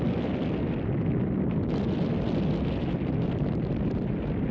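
Heavy jet airliner's engines: a steady, loud, low rumble with a crackling edge and no clear whine.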